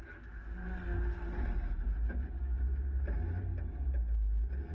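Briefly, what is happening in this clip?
Engine of a Sprite/Midget club racing car, a BMC A-series four-cylinder, running on track after a spin, heard from an onboard camera in the open cockpit. Heavy wind buffeting on the microphone makes a loud, uneven low rumble beneath the engine note.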